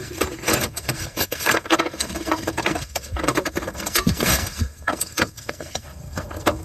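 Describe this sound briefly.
Screwdriver turning out the screws of an AV receiver's metal cover: faint, irregular small clicks, ticks and scrapes of metal on metal as the screws are worked loose and handled.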